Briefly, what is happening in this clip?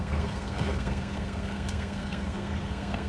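Chicken filling cooking in oil in a frying pan with a steady low sizzle, as chopped vegetables are tipped in from a plate.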